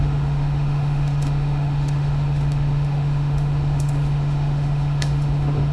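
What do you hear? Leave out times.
Steady low hum of a hot air rework gun lying on the bench, its fan still running after the blowing stops, with a few faint clicks from small parts being handled.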